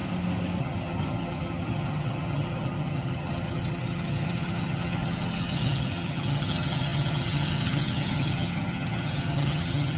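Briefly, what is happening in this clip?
Kubota combine harvester's diesel engine running steadily.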